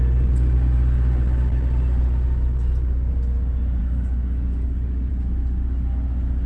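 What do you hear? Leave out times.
Diesel railcar engine idling with a steady low hum, heard from inside the carriage while the train stands at the platform.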